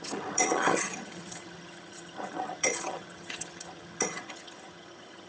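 A ceramic plate being picked up and handled on a table: rubbing noise with a few sharp clinks and knocks, the loudest about half a second in and others about two and a half and four seconds in.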